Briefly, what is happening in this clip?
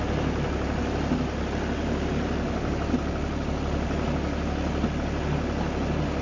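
UTB 445 tractor's diesel engine running steadily.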